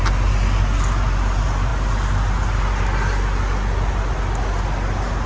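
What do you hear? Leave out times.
Steady low rumble of motor-vehicle noise.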